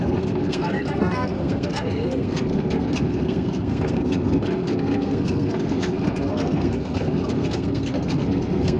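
Chura (flattened rice) machine running, pressing paddy in its rotating iron pan: a steady, loud mechanical rumble with dense clicking and crackling throughout.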